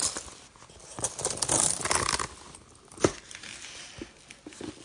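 Handling noise from a leather flap handbag being opened and moved about: two stretches of rustling, like crinkling tissue paper, then a single sharp knock a little past halfway, followed by a few faint ticks.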